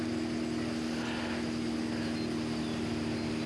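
Small electric boat motor running at a steady speed, a constant low hum.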